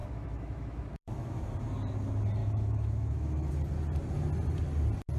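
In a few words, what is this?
bus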